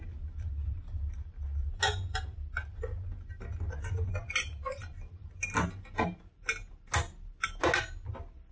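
Scattered clicks and knocks of plastic and sheet metal as the battery tray's front connector panel is pressed back into a UPS to seat its connectors, with a cluster of sharper clicks about six to eight seconds in.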